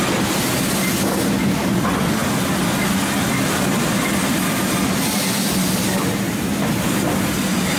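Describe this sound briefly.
Lumber mill machinery running loudly: a steady mechanical din with a constant low hum, with short bursts of hiss several times.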